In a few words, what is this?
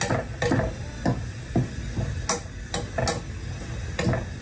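spoon and pot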